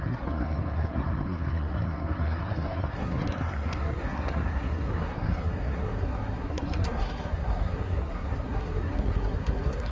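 Wind buffeting a phone microphone while it moves along a street: a steady low rumble with a few light ticks in the second half.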